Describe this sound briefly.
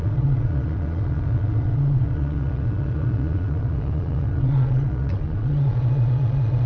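Hyundai excavator's diesel engine running steadily under load, heard from the cab, while the Rotobec grapple saw's hydraulic chain saw cuts through a log.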